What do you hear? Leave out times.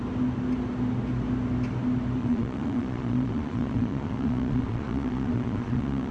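Steady low mechanical hum.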